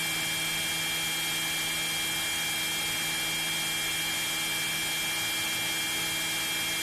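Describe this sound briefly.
Radio-controlled scale model helicopter running, heard from inside its own fuselage: a loud, steady high-pitched whine from its drive, with a lower hum beneath.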